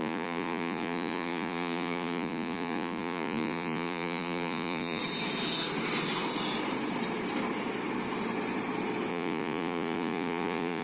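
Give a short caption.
JCB JS81 excavator's diesel engine running steadily at an even level.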